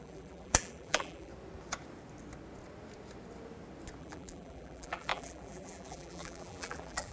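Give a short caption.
Plastic electrical connector of a knock sensor being unplugged and handled.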